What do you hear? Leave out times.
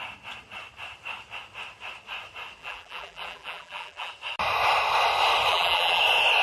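O gauge model train.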